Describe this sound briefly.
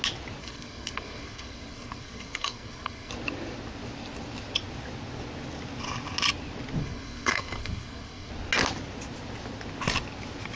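Scattered clicks and knocks from a wooden AK-47 buttstock being handled and worked at to free a rag stuffed inside it.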